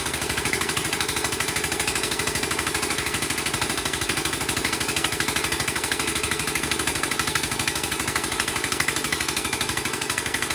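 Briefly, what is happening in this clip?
Engine of a water-well drilling rig running steadily under load as the drill bores deep.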